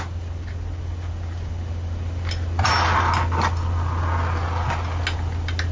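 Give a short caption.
Scattered metal clicks and clinks of a drill chuck and screw being fitted by hand onto an air-style cut-off tool's arbor.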